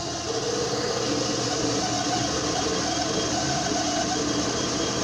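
Metal lathe running steadily at about 1360 RPM, its spindle and three-jaw chuck spinning freely: a steady mechanical hum with several even tones over a hiss.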